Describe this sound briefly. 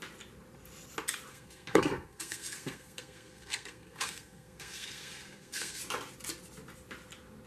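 Stiff cardstock flower petals rustling and crinkling as they are handled and pressed into place with hot glue, with scattered light clicks and four louder sharp knocks spread through.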